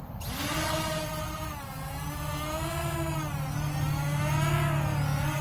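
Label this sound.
drone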